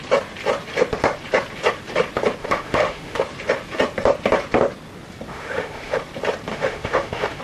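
A utensil stirring and mashing thick spinach, kale and cream cheese mixture in a stainless steel bowl, clinking and scraping against the metal about three times a second. The strokes grow softer about halfway through and stop abruptly near the end.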